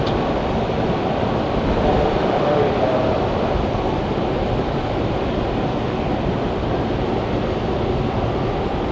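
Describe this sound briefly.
Steady city street ambience: a continuous rumble of traffic and trains, with voices of passersby now and then.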